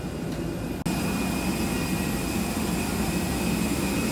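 Jet aircraft noise: a steady rush with a thin high whine, stepping louder about a second in.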